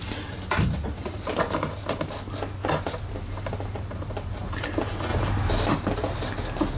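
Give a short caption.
Small scattered clicks and taps of hands fitting a plastic aileron pushrod, with a ball joint and hook, to a foam model plane.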